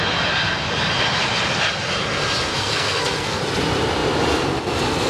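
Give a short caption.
Boeing 767-200ER's twin jet engines on low final approach with gear down, passing overhead. A loud, steady jet noise with high whining tones that drift down in pitch as it goes by.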